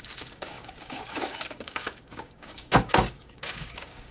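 Foil wrapper of a Select basketball card pack crinkling as it is torn open and the cards handled, with two sharp knocks about three seconds in and a soft thump near the end.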